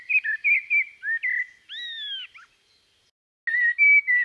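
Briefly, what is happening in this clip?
Common blackbird singing: a phrase of short fluting whistled notes ending in a higher arched note.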